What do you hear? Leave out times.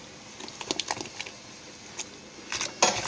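Steel spoon stirring thick semolina vegetable batter in a plastic bowl: irregular scrapes and clicks of the spoon against the bowl.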